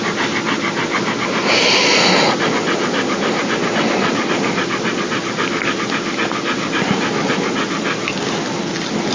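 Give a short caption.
Siberian husky panting fast and quietly.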